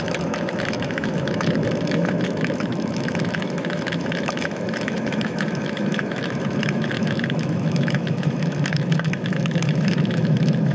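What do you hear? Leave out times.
Underwater ambience recorded by a submerged camera: a steady motor hum carried through the water, over a constant fine crackle, with an occasional knock.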